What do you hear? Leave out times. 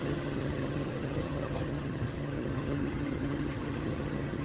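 Yamaha XT225's single-cylinder four-stroke engine running steadily while riding, with wind rush over the microphone.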